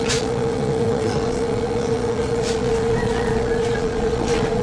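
A steady electrical-sounding hum at one pitch, with a few faint clicks over background room noise.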